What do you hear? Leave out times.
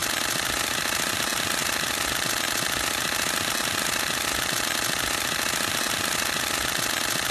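Canon EOS-1D X Mark II firing a continuous high-speed burst: the mirror and shutter cycle in a rapid, unbroken mechanical clatter at a steady rate.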